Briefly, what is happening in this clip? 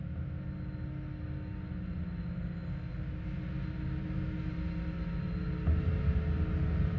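Dark ambient drone: a low rumble with several steady held tones above it, slowly swelling louder.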